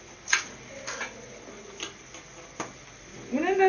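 Four sharp separate clicks spread over about three seconds, the first the loudest, as a spice grinder bottle is worked over a frying pan. A brief pitched, voice-like sound follows near the end and is the loudest thing.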